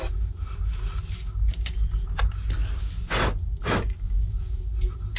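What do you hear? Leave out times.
Scattered knocks, clicks and clinks.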